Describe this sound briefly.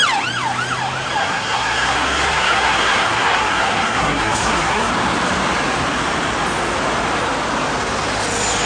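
Police car siren switching between fast yelp sweeps and a slow rising wail.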